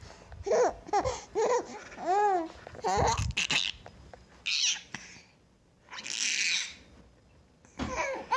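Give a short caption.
Nearly five-month-old baby babbling and squealing in short, arching coos.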